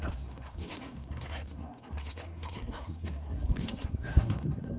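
A dog vocalising in low, drawn-out stretches, with scattered clicks and knocks.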